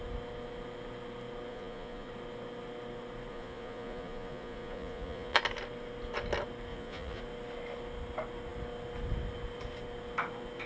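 Steady hum from shop machinery with a few sharp metallic clicks, the loudest about five and a half seconds in, as the boring head on a milling machine is adjusted.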